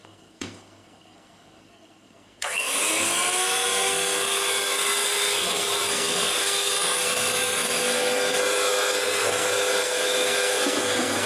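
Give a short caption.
A few light clicks.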